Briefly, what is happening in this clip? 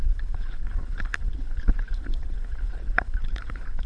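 Water sloshing and gurgling around a dog swimming, heard through a GoPro strapped to its back, with a steady low rumble and scattered small ticks.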